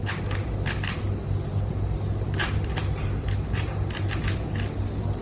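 Plastic Rubik's cube being turned by hand: irregular quick clicks, singly and in short runs, as the layers are twisted. A steady low hum lies underneath.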